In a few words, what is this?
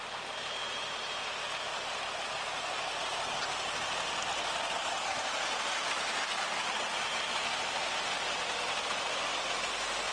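truck engine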